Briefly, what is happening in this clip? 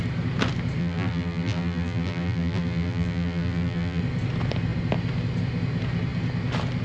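Steady low engine hum running evenly throughout.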